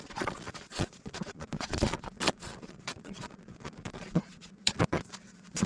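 Irregular scraping, rustling and clicking of yellow electrical cable being pulled through wooden roof trusses and handled, over a faint steady low hum.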